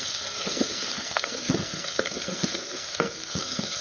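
Onions and ginger-garlic paste sizzling as they fry in ghee in a metal pot, with a wooden spoon stirring through them in irregular strokes.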